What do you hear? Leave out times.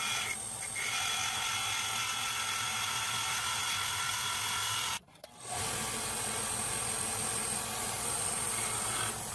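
Belt grinder running with a steel knife blade held against its 50-grit abrasive belt, grinding the bevels steadily.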